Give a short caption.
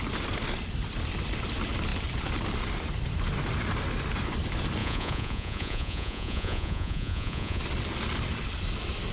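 Santa Cruz Megatower mountain bike rolling fast down a dirt and gravel trail, its tyres rumbling and rattling over loose stones in irregular knocks. Wind buffets the microphone throughout.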